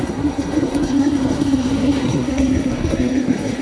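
A London Northwestern Railway Class 350 electric multiple unit standing at the platform with its doors open, giving a steady hum from its onboard equipment.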